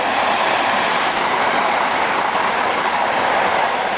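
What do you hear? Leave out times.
Class 166 diesel multiple unit running through a station at speed.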